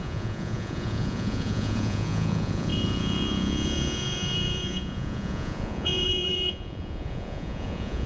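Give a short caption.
Street traffic with a steady low rumble of engines and tyres, and car horns honking.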